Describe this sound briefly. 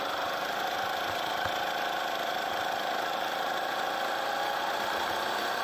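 Rental go-kart's engine running under throttle, heard from the driver's seat.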